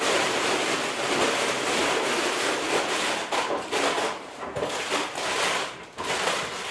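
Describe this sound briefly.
Stiff tar paper crinkling and scraping against a board wall as it is handled and pressed flat, with scattered knocks.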